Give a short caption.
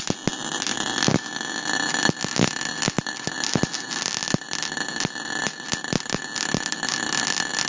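High-voltage spark gap of an air-cored Don Smith-style resonant step-up coil running with a steady hiss and high buzz, broken by many irregular sharp snaps as sparks jump from a terminal strip to a hand-held probe.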